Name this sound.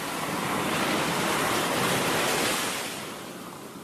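ocean waves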